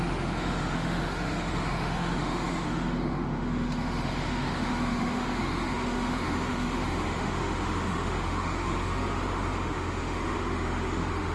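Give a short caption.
Farm tractor's diesel engine running steadily under load, a constant low drone.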